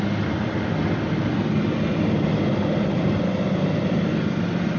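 Steady road and engine noise inside a moving car's cabin at highway speed, a low even hum.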